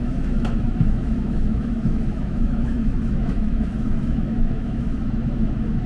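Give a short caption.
Seoul Metro Line 2 subway train running, a steady low rumble heard from inside the carriage.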